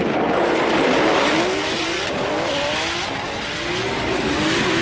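Two drift cars sliding in tandem, engines revving up and down with the throttle while the tyres squeal and hiss under wheelspin.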